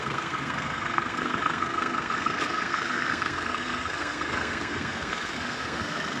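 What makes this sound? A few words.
engine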